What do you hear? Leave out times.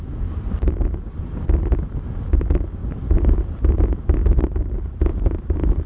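Wind buffeting the microphone of a camera riding on a road bike moving at about 37 km/h, a steady low rumble.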